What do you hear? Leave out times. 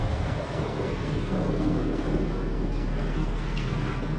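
A boat motor running steadily on board the bass boat, a low even drone.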